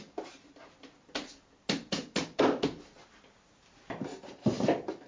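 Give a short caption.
Irregular knocks and scrapes of wooden floating shelves and their metal rod brackets being fitted to a wall.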